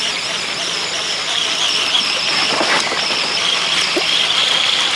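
Steady high-pitched chirring of a summer insect chorus, with one sharp click about three seconds in.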